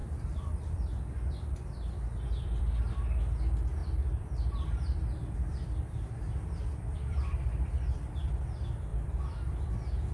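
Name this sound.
birds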